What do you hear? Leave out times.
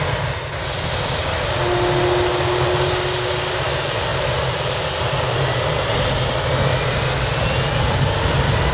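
Airliner engines passing close: a loud, continuous roar with whining tones that slowly fall in pitch.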